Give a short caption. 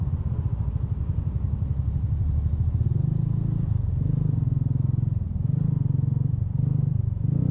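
Bajaj Boxer motorcycle's single-cylinder four-stroke engine running at road speed.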